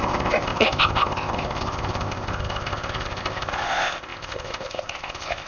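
Tractor engine sound for a miniature Massey Ferguson 385 pulling a cultivator through sand, running steadily with a knocking chug. About four seconds in it drops in level and a fast, even ticking joins it.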